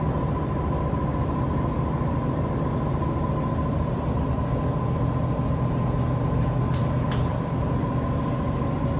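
Steady mechanical hum with a thin, even whine above it, unchanging throughout.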